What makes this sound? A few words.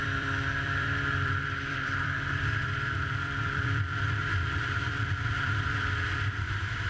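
snowmobile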